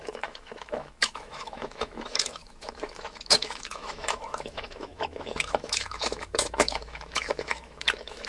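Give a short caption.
Close-miked eating sounds of spicy mutton curry and rice eaten by hand: chewing and lip smacking, with many irregular sharp wet mouth clicks.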